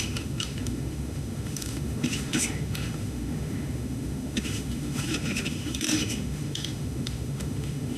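Small plastic Lego bricks clicking and tapping as they are handled and pressed together, in scattered light clicks with one sharper click about six seconds in.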